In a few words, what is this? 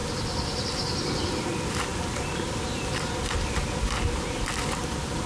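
chipmunk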